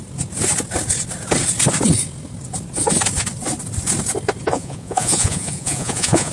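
Scattered light knocks and taps of plastic chess pieces being lifted and set down on a board on a wooden table. The louder knocks come about two, three, five and six seconds in.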